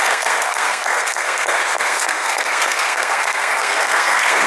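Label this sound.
applause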